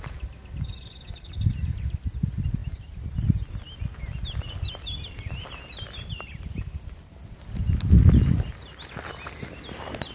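Insects chirring steadily at a high pitch in a sunny meadow, with a few short bird chirps in the middle. Low thuds of noise on the microphone come and go, the loudest about seven and a half seconds in.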